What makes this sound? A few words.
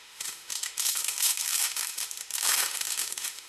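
foil wrapper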